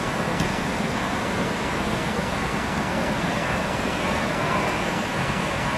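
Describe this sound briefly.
Steady street noise of traffic and running vehicle engines, with people's voices faintly in the background.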